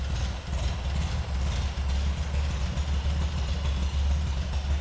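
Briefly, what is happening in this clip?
Triumph Spitfire 4 Mk1's 1147 cc four-cylinder engine idling steadily.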